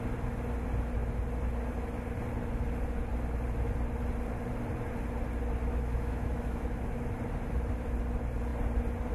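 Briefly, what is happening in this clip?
Electric wooden runabout under way at speed: a steady low rumble with water rushing along the hull and a few steady low hums.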